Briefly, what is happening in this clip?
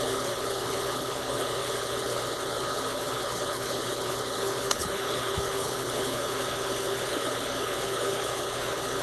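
A steady low hum and hiss of background machinery noise.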